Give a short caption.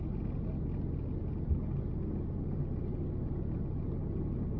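Steady low rumble inside the cabin of a jet airliner taxiing, its engines at low power, with a few brief low thumps.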